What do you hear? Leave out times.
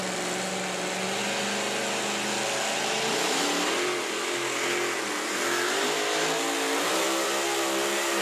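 Supercharged engine of a super-modified two-wheel-drive pulling truck at full throttle under the sled's load.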